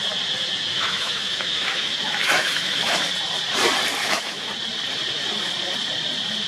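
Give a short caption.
A steady, high-pitched drone of insects.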